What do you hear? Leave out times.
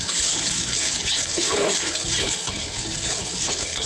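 Slotted metal spatula scraping and turning corn rice around a wide metal wok in a repeated stir-fry rhythm, over a steady sizzle of the rice frying in oil.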